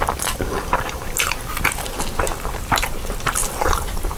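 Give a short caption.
Close-miked chewing and wet mouth smacks of someone eating rice and egg curry by hand, with many small clicks and squelches from fingers mixing rice and curry on the plate.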